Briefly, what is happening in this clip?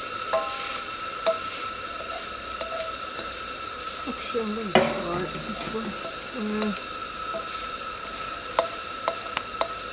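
Diced vegetables sizzling in a steel wok over a gas burner, under a steady hiss, while a metal spoon stirs them, scraping and knocking against the pan now and then.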